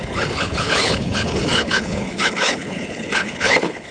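Losi LMT radio-controlled monster truck's electric motor whining up in short rising bursts as the throttle is blipped. Its tyres scrabble on loose dirt, with a few sharp clicks.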